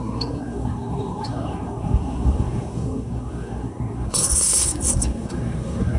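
A metal chain stringer holding two trout is lowered back into the lake. About four seconds in comes a short, loud, noisy burst of rattling and splashing, followed by a few light clinks. A faint steady tone can be heard during the first half.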